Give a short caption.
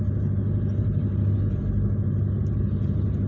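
Pickup truck driven slowly downhill on an icy road, heard from inside the cab: a steady low engine hum and tyre rumble, with a few faint clicks scattered through, the tyres fitted with snow chains for the ice.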